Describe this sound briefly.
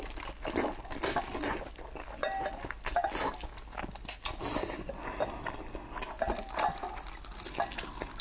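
Close-miked eating of a long stuffed sausage dipped in chili oil: biting and chewing with many wet mouth clicks and smacks, and now and then the squish of the sausage being dipped in the oil.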